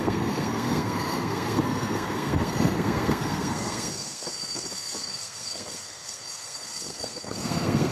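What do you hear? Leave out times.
Aircraft carrier flight deck noise: jet engines running, with a steady high whine over a dense roar.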